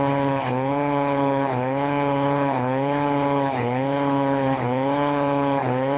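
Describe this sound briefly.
New West 070 chainsaw, a large two-stroke, running at high speed while cutting through a log.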